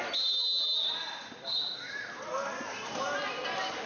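A referee's whistle blows: one long blast starting about a third of a second in, then a shorter one near the two-second mark, over shouting crowd voices.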